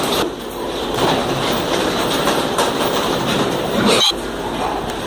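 A pen of young piglets in a large pig barn: a continuous jumble of pig calls from many animals, with one short, loud sound about four seconds in.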